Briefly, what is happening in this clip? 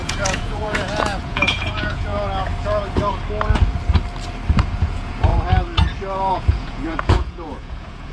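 Fire engine running steadily with a constant low hum. Later come voices and a few sharp metal strikes: a flat-head axe driving a forcible-entry tool into a door.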